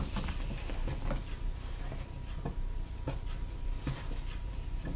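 A single sharp knock at the start, then a quiet room with a low hiss and a few soft, scattered taps on a table.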